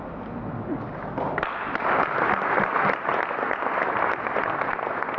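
An audience applauding: the clapping swells about a second in, with sharp individual claps standing out.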